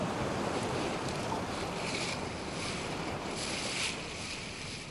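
Water rushing and splashing along a Neptun 22 sailboat's hull under way, with a hiss of spray surging about once a second and wind buffeting the microphone.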